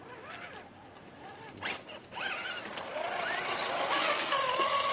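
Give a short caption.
Electric motor and gear whine of an Axial Wraith radio-controlled rock crawler, rising and falling with the throttle.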